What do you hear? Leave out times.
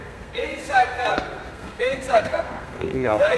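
Voices calling out across a gymnasium, with soft thuds of soccer balls being dribbled and feet on the hardwood floor underneath.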